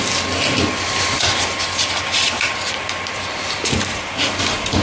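Duo-colour kami paper being handled and creased by hand into rabbit-ear folds: faint rustling, with two sharp crackles of the paper a little over a second in and again about a second later.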